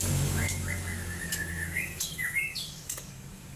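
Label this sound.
songbird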